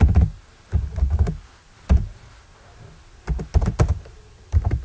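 Typing on a computer keyboard: short bursts of key clicks with brief pauses between.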